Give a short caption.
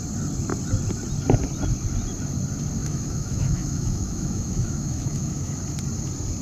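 Insects chirping in a steady, high-pitched chorus over a low rumble, with a few faint ticks.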